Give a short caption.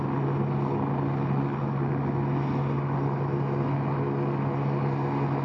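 Aircraft running steadily with a strong low hum and a constant engine tone.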